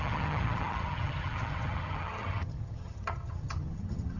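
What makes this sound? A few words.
film score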